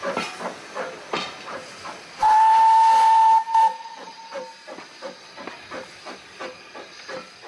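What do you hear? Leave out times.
Steam locomotive working.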